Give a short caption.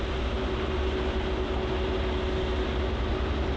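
Heavy diesel construction machinery, a tracked excavator among it, running steadily: an even engine drone with a constant hum through it.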